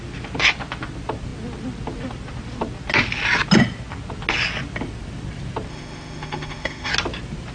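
A spoon scooping and patting mashed potatoes on a plate: scattered light clicks with a few short, soft scraping and squishing sounds, the loudest about two and a half seconds in.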